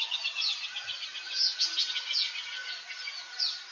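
Small birds chirping: rapid high chirps, many as short falling notes, coming several times a second and loudest about two seconds in.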